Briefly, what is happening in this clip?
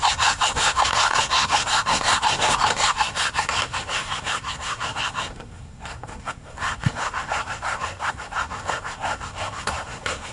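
Hand saw cutting through green bamboo with fast back-and-forth strokes, in four bouts broken by short pauses.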